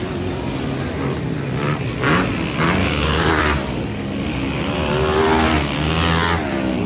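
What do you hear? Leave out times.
Motocross dirt bike engines revving hard, the pitch climbing and dropping again and again as the riders accelerate and shift.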